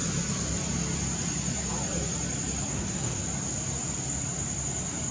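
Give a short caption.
Outdoor ambience.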